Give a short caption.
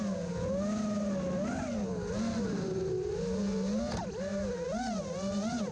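FPV drone's brushless motors and propellers whining, the pitch constantly swooping up and down with the throttle, heard through the drone's own onboard camera.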